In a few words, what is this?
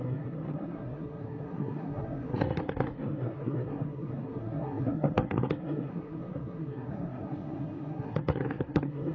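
fireworks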